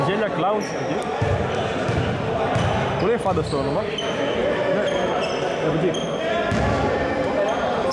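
Indoor basketball court sound: voices echoing in a large hall, with short high squeaks of sneakers on the hardwood floor scattered through.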